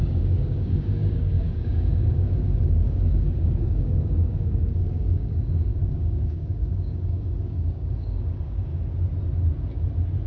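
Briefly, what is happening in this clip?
Steady low rumble of a car driving in slow city traffic: engine and road noise.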